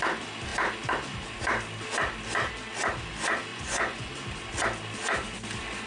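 Kitchen knife chopping green onions and herbs on a wooden cutting board: about eleven sharp chops at roughly two a second, stopping near the end.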